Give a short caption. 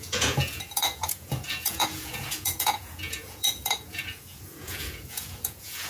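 Light, scattered clinks and taps of a glass bowl against a stainless-steel mixer-grinder jar as cooked rice is pushed from the bowl into the jar by hand.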